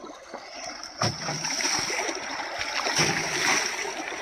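Muddy river water splashing as a man scoops it up by hand and throws it against a tractor's wheel to wash it, the splashing growing louder about a second in with a sharp splash soon after. A thin, steady high whine runs underneath from about a second in.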